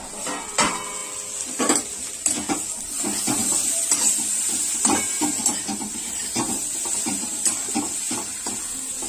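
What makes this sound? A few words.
spatula stirring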